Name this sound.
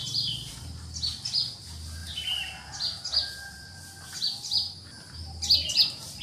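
bird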